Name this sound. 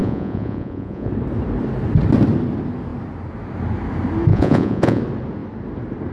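fireworks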